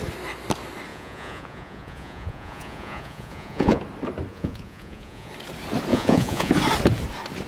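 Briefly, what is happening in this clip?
Handling noise, clothing rustle and knocks as a person climbs out of one new car's back seat and into another's.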